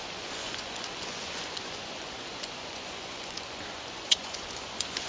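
Small kindling fire of fatwood and birch bark catching in a fire pit: a few sharp crackles over a steady soft hiss, the loudest crack about four and a half seconds in.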